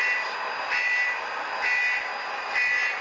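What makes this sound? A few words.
reversing beeper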